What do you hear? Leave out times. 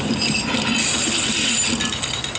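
Plastic Transformers action figure being handled.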